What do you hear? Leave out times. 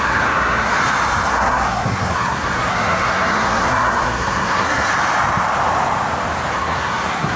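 Gusty wind buffeting the microphone with irregular low thumps, over a steady rushing roar from a Boeing 777-300's jet engines on final approach in a strong crosswind.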